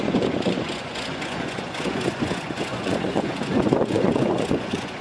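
Vintage tractor engine running steadily while pulling a plough.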